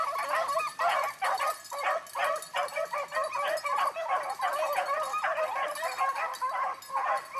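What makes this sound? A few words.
beagle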